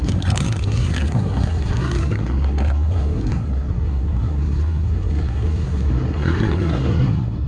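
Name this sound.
motorcycle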